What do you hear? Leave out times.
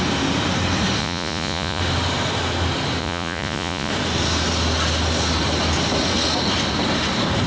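GWR 57xx class pannier tank steam locomotive working a train at low speed, with a steady hiss of steam.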